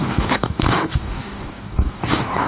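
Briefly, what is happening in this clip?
A few scattered knocks and clicks of hands and tools working on the sheet-metal and plastic panels of a washing machine being taken apart, with a short hiss in between.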